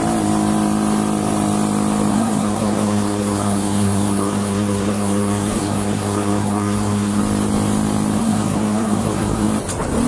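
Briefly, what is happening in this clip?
Engine of a 400 cc 4x4 ATV running hard under steady throttle, its note holding nearly level.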